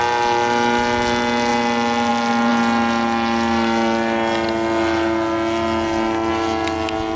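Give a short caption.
Radio-controlled model airplane's engine and propeller droning steadily high overhead.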